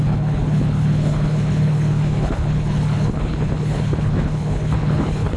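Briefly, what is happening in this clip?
Towing speedboat's engine running with a steady drone, under heavy wind buffeting on the microphone and rushing water from the wake.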